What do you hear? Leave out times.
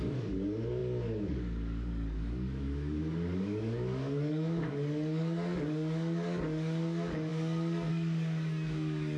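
Suzuki GSX-R1000R inline-four engine on a chassis dynamometer: a throttle blip.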